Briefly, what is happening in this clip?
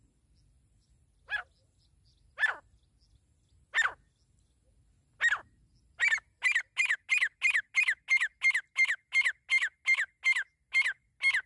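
Grey francolin calling.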